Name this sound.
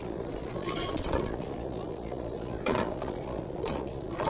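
frying pan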